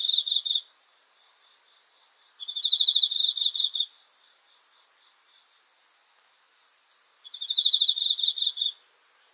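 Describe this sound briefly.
Field cricket chirping.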